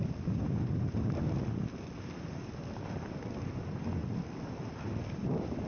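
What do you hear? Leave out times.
Dog sled moving along a packed snow trail.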